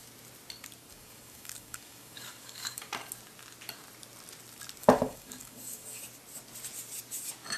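Chopped pecans sprinkled by hand into a glass bowl of mashed sweet potato: light, scattered ticks and rustles, with one sharper knock just before five seconds in.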